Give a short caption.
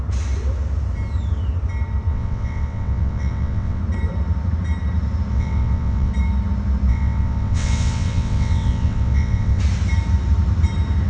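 Amtrak GE P42DC diesel locomotive pulling into a station: a low diesel rumble that grows steadily louder as it draws near, with the locomotive bell ringing in quick, even strokes. A few sharp knocks stand out along the way.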